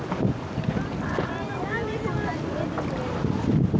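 Steady wind noise on the microphone and the sea aboard a boat, with faint voices of people on board and a few small knocks.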